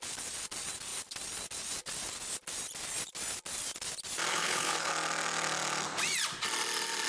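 DeWalt cordless impact drivers (a 20 V DCF787 and a compact 12 V DCF801) hammering screws into a timber beam. For the first half they stop and start in short runs, then from a little past halfway comes a louder, unbroken run of hammering.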